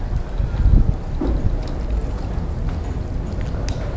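Footsteps on a hard tiled floor, a few scattered clicks over the rumble and rubbing of a phone microphone being carried in hand.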